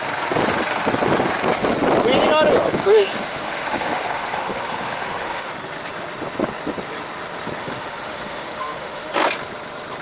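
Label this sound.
tractor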